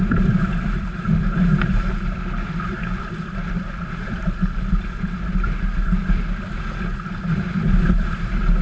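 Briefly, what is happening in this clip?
Wind buffeting the microphone over water rushing and splashing past a trimaran's hull under sail, a low gusty rumble that rises and falls with the gusts.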